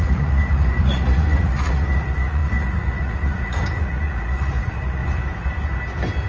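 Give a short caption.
Covered hopper cars of a grain freight train rolling past.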